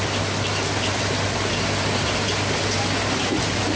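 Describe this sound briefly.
Heavy rain falling steadily, with many small drops ticking onto nearby surfaces.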